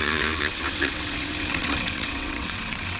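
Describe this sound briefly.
Yamaha YFZ450 sport ATV's single-cylinder four-stroke engine at race pace, its note rising and falling again and again with the throttle and gear changes.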